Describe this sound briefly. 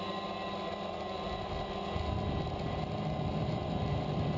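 DJI Phantom quadcopter's motors and propellers running with a steady, multi-toned hum, heard from the aircraft itself, the pitch shifting slightly as the motors adjust speed. Wind buffets the microphone with an uneven low rumble.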